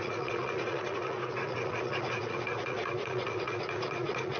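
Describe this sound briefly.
Die filer running, its reciprocating file rasping against a workpiece held by hand: a steady machine hum under a rapid, even stroking rasp.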